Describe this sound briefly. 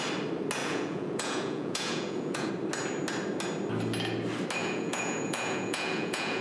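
Hammer blows on red-hot steel over an anvil during forging.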